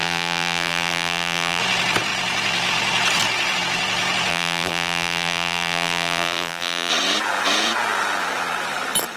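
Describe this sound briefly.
A motor running steadily with a low hum.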